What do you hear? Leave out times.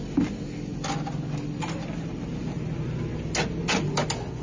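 Plastic parts of a Canon iR copier clicking and knocking as they are handled by hand inside the open machine, over a faint steady low hum.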